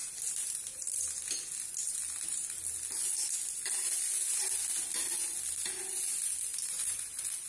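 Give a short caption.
Dosa batter sizzling on a hot tawa, with a spatula scraping and clicking against the pan.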